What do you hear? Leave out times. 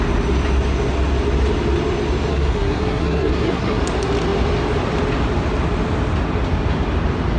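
New York City Subway train with R160-type cars pulling out of an elevated station.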